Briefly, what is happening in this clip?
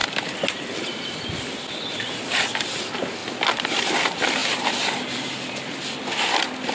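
Hands pressing and scraping potting compost around a transplanted Cape gooseberry seedling in a plastic pot: soft rustling and crumbling of soil.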